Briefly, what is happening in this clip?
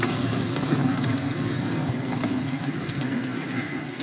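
On30 model train running along the layout's track: a steady low rumble of the small motor and wheels on rail, with scattered light clicks, slowly getting quieter.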